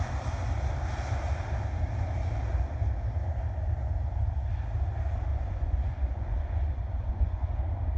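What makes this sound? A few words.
jet airliner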